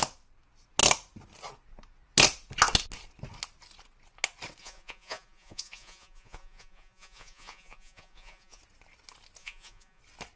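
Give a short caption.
Glossy slime being poked, folded and squeezed by hand, giving a series of sharp pops and clicks.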